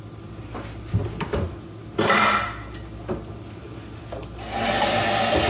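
Kitchen handling sounds: a knock at the start, a louder clatter or thud about two seconds in, then rustling of a plastic bag over the last second and a half.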